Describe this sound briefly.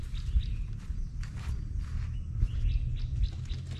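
Small birds chirping over and over, with short high calls following each other quickly, over a low steady rumble.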